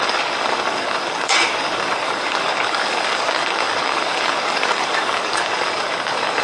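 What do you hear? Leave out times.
Whiskey is poured briefly into a stainless steel tumbler.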